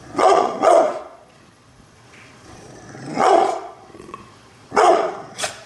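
A brindle pit bull barking in alarm at workers outside the house: five barks, a quick pair, a single one, then another pair with the last one fainter.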